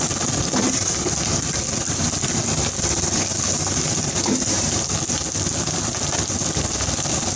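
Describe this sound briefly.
Breaded squid rings frying in hot oil in a frying pan: a steady, high sizzle of fine crackling, with a few sharper pops.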